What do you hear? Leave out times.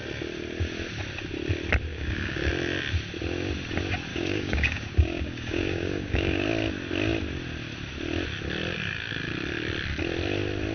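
Youth racing quad's (ATV's) engine revving up and down without pause as it is ridden hard over a rough trail, with sharp knocks and clatter from the machine hitting bumps.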